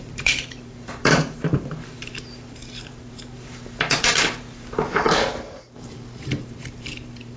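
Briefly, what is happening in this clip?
Carbon brushes being removed from a Porter Cable 690 router motor with a screwdriver and fingers: scattered clicks, scrapes and small knocks of metal and plastic.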